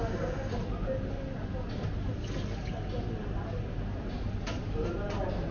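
Commercial espresso machine running as a shot of espresso drips and pours into a cup, with a steady low hum from the machine. A few light clicks come near the end.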